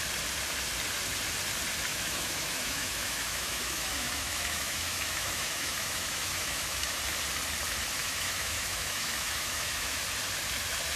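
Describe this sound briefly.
Park fountain's rows of thin water jets falling into the pool, a steady splashing hiss.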